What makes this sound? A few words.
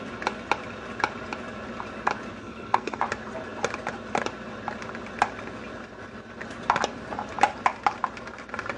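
stirring utensil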